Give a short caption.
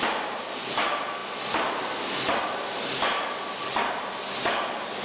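A C41-2000kg pneumatic forging hammer pounding a red-hot steel flange blank on its anvil.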